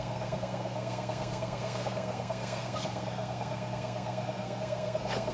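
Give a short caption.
Electric potter's wheel motor running with a steady hum while clay is thrown.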